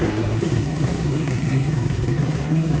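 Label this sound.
road traffic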